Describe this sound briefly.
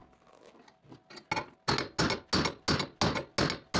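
A hammer striking steel angle iron welded onto a pipe held in a vise.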